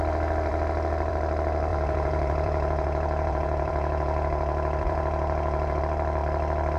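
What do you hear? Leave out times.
Maserati Quattroporte S's 3.0-litre twin-turbo V6 cold-started through its sport exhaust: a brief crank.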